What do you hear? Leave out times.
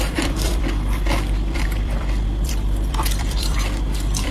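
Close-miked crunching and chewing of carbonated ice.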